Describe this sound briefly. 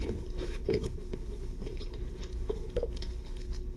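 Small metal lathe parts and tools being handled and set down: a few sharp knocks and clinks with lighter clicks between them.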